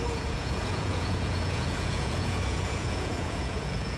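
Steady low rumble of street traffic with an even background hiss.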